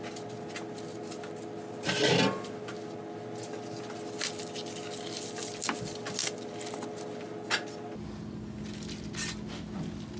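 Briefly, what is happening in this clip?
Scattered clinks and knocks of a bowl and a metal pot as seasoned meat pieces are moved by hand into the pot.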